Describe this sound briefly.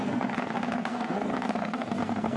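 A hillclimb race car's engine at high revs.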